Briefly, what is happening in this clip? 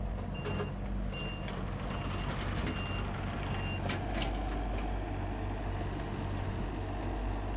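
Kobelco mini excavator's diesel engine running steadily under load as its bucket digs and scrapes out soil and old sidewalk.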